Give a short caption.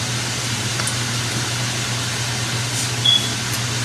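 Steady hum of a range hood fan, with scattered sharp clicks of a wooden spoon knocking against the metal pan as the oxtail is stirred.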